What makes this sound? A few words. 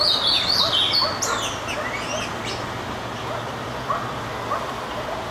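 saltator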